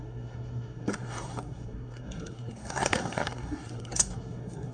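Light rustling and a few short clicks and taps of small things being handled, over a low steady hum.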